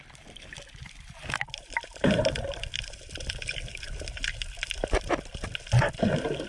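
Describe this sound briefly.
Seawater splashing and gurgling around a swimmer at the surface.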